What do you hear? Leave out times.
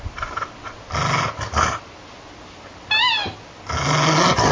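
Dog growling and snarling in bursts as a hand reaches for the toy under its paw, a resource-guarding warning.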